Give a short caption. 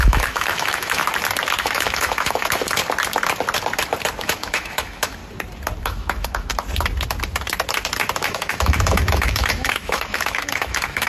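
Applause: many people clapping steadily.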